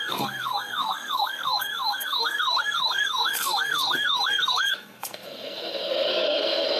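Weather alert radio's alarm siren: a loud falling whoop repeating about three times a second, cutting off suddenly about four and a half seconds in. A steady static hiss from the radio follows.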